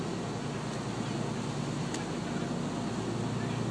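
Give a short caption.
Boat engine running steadily with a low drone while the boat is under way, water rushing along the hull and wind on the microphone.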